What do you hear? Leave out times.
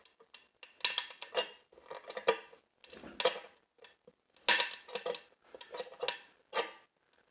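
Long-grain pine board crackling under a C-clamp's load.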